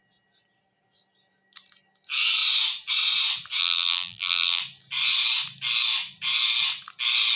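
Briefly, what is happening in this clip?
Two short rising whistles.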